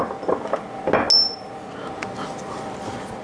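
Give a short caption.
Hammer striking a metal rivet-setting punch to peen a copper rivet post over its burr on a leather strap, the work backed by a steel block on granite. There are a few light taps and a short metallic ping.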